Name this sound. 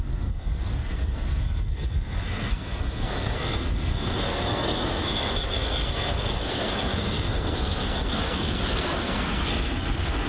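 turboprop aircraft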